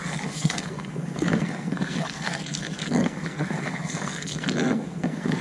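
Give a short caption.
Oars of an inflatable rowing boat dipping and splashing in the water, with a few soft, uneven splashes over the lapping of water against the boat.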